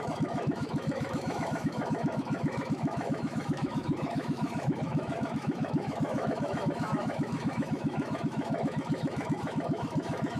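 Engine of a small motorized outrigger fishing boat running steadily, with a rapid, even putter throughout.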